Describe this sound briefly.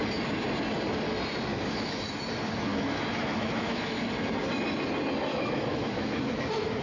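Union Pacific double-stack intermodal train's container well cars rolling past: steady, loud wheels-on-rail noise that does not let up.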